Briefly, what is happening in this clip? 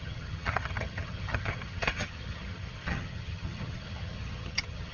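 Computer keyboard keystrokes and mouse clicks, a few irregular clicks at a time, over a low steady hum.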